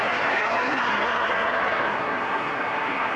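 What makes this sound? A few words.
roar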